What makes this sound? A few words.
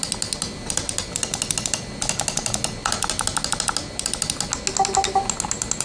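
computer mouse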